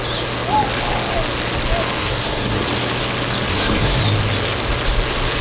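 Steady crackling hiss with a low hum underneath and many faint ticks, the noise of a low-grade camera's open microphone; a faint chirp about half a second in.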